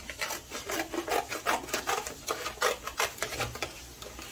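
Scissors cutting through a stiff paper plate: a quick run of crisp snips, a few a second, that eases off near the end.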